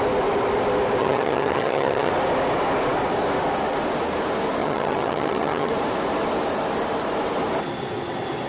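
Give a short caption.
Steady jet roar and rushing air of an F/A-18 Super Hornet in flight, with a faint hum under the noise.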